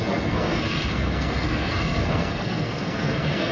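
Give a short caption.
ANA Boeing 787 jetliner's Rolls-Royce Trent 1000 turbofan engines running at taxi power close by: a loud, steady jet rumble with a faint high whine.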